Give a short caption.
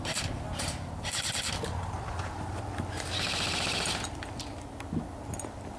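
Airsoft guns firing: a few single sharp shots and short bursts of rapid fire.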